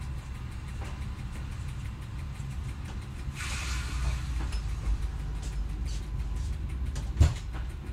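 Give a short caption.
Y1 diesel railcar rolling slowly, heard from the driver's cab: the diesel engine runs with a steady low rumble. Scattered sharp knocks from the wheels on the track come through.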